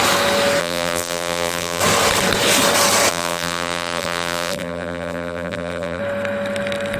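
Samsung 1600W canister vacuum cleaner running, heard from inside its dust container: a steady motor whine and hum under a rush of air, with a few sharp clicks of debris striking inside. About four and a half seconds in, the high rushing falls away abruptly, leaving the motor hum and whine.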